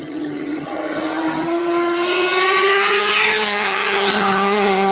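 Racing motorcycle approaching and passing at full speed, its engine note growing to its loudest about four seconds in, then falling in pitch as it goes away.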